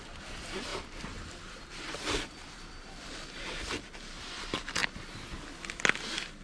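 Scattered rustles and light clicks from a hand and jacket sleeve working at the valve stem of a spoked motorcycle front wheel, over a steady low rumble.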